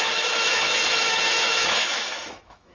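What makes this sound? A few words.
engine cranking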